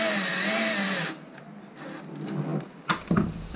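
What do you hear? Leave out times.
Cordless drill-driver driving a screw into the shower tray's corner flange. Its motor whine wavers and drops a little in pitch.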